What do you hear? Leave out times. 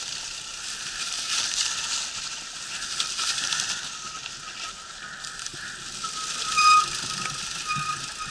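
Mountain bike riding down a grassy dirt trail, heard from a camera on the bike or rider: tyres rolling over dry grass and dirt, with the bike rattling and clicking over bumps and a steady hiss of wind.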